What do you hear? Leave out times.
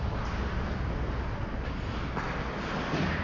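Ice hockey rink noise close to the goal: a steady rumbling hiss of skates on the ice, with a few sharp clicks of sticks and puck.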